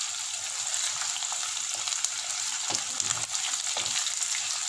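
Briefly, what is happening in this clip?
Oil sizzling steadily in a clay pot as curry leaves, green chillies, dried red chillies and chana dal fry in it, with scattered sharp ticks as a wooden spatula stirs the mix. It is the tempering stage, frying the spices and dal in hot oil.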